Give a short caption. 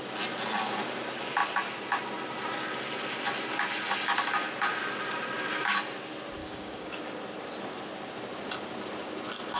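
DoAll vertical metal-cutting bandsaw running, its blade cutting through cast brass: a steady running sound with scattered sharp ticks and rattles as the brass piece is fed and shifted on the table.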